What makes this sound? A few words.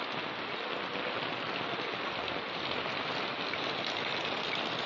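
rain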